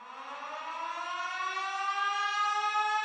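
A siren winding up: it starts just after the beginning, rises steadily in pitch and loudness for about two seconds, then settles into a steady wail.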